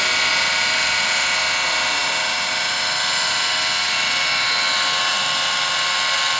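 Large-scale radio-controlled SA-319B Alouette III model helicopter flying low, its drive and rotors running with a steady high whine made of several held tones.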